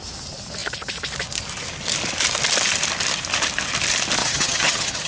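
Dry dead plant stalks crackling and snapping as they are trampled and pushed through. A dense run of crackles is loudest in the middle and eases off near the end.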